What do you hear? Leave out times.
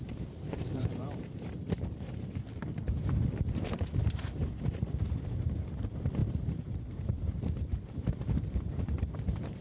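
Strong wind buffeting the microphone.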